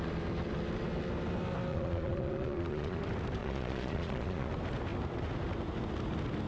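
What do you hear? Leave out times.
A vehicle's engine running hard under load, its pitch climbing and falling over and over as it speeds up and slows down, with a steady noise bed underneath.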